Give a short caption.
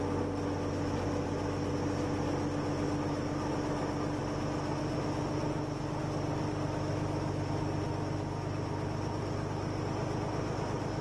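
Árpád vintage railcar heard from the driver's cab while running along the line: a steady engine drone mixed with wheel and rail noise, its note creeping slowly upward.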